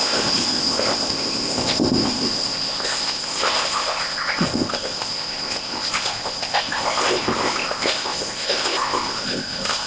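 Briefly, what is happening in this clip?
A wooden dugout canoe being paddled, with irregular small paddle splashes and water trickling, over a steady high-pitched drone.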